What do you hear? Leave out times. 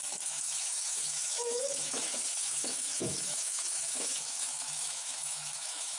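Sliced onions frying in hot oil in a kadai: a steady sizzling hiss with scattered crackles, just after the onions go into the hot oil.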